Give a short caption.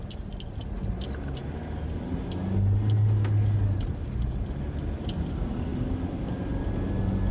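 Inside a Ford's cabin while driving: a low engine and road hum whose pitch rises and falls a few times, with small rattling clicks throughout.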